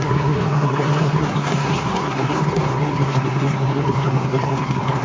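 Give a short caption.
Propeller of an electric outboard, a permanent magnet DC motor driving an old Suzuki two-stroke lower unit, churning water hard in a test barrel with heavy splashing. A steady motor and gear whine sits under the water noise, which is the main sound; the motor itself is pretty quiet.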